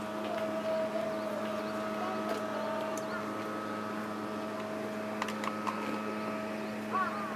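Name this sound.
crow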